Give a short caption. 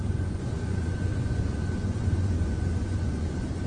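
Steady low rumbling drone, gently swelling and easing, with a thin steady high tone held above it.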